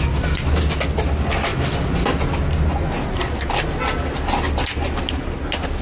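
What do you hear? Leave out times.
Stripping blade of an RJ45 crimping tool being turned around a network cable's outer jacket, making scattered light clicks and scraping, over a low steady hum.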